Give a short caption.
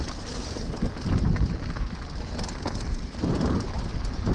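Mountain bike rolling fast over a snow-dusted dirt trail, picked up by a handlebar-mounted camera: a steady rumble of tyres and rattling bike, with irregular louder jolts.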